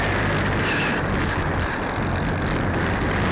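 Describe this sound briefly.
Loud, steady rush of airflow over an RC glider's onboard camera microphone in flight, with a faint steady whine running underneath.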